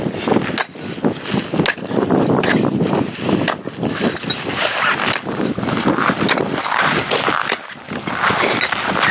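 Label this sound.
ice bar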